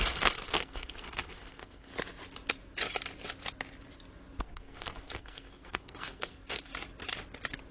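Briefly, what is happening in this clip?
Trading cards and their plastic and foil packaging being handled: quiet scattered crinkling and clicking.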